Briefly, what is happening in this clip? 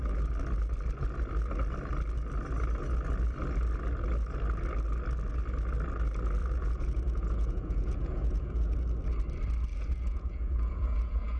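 Steady low wind rumble buffeting the microphone of a GoPro Hero3 riding on a child's bicycle at race pace.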